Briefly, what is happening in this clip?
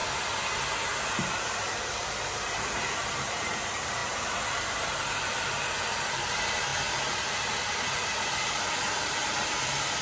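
Handheld hair dryer blowing steadily, drying a small dog's wet coat.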